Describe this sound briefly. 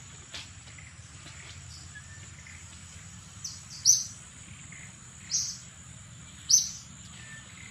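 A steady high-pitched insect drone.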